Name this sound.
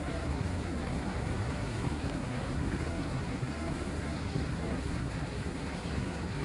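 truck engine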